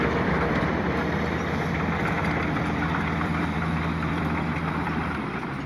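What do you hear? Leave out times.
Diesel dump truck engine running steadily.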